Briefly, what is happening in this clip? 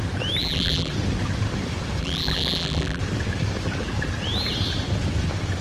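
Field-recorded soundscape.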